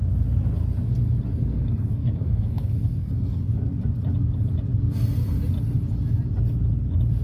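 Steady low drone of a minibus's engine and tyres heard from inside the cabin while it drives along.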